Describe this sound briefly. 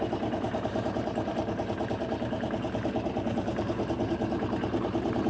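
RP4 shaker table running steadily: its drive motor and shaking deck make a constant mechanical hum and rattle while it separates wet crushed ore concentrates.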